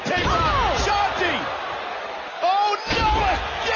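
A wrestler's body slammed onto the canvas of a wrestling ring: heavy thuds on the mat near the start and again about three seconds in, with voices shouting in between.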